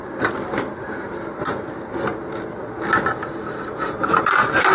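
Scattered light clicks and knocks from hands handling a fiberglass body tube and a plastic angle guide on a cutting mat, with a quick cluster of taps near the end as the guide is seated against the tube.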